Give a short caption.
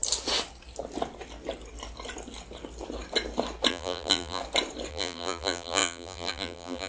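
Close-miked eating sounds of two people chewing fried snack food, a run of wet mouth clicks and smacks.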